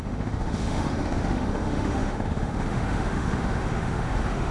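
Steady, loud engine and road noise of a vehicle travelling along a road.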